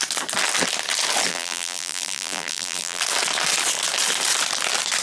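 Silver foil blind bag crinkling and rustling continuously as hands pull it open.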